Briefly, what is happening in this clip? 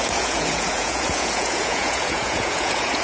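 Shallow mountain river flowing over a stony bed, a steady rushing wash of water. A few brief knocks stand out.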